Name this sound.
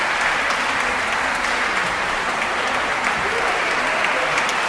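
audience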